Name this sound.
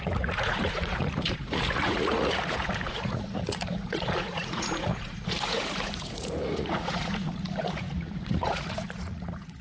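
kayak paddle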